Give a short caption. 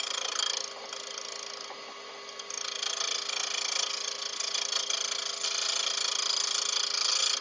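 A lathe facing the inlet of a cast aluminium Holset H1C compressor housing. The tool makes a loud, hissy cutting noise in three long passes with short breaks between them.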